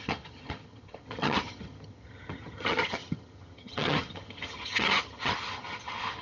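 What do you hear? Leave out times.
VHS tapes being handled.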